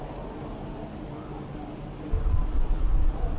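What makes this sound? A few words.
cricket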